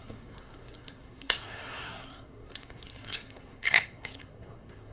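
Handling noise from a small plastic bottle: several sharp clicks, the loudest about four seconds in, with a short stretch of crunching, over a low steady hum.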